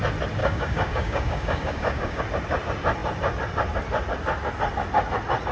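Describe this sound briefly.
A passenger train running away down the line.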